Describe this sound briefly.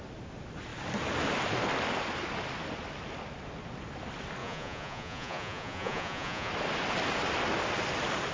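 Small, calm sea waves breaking and washing up a sandy beach.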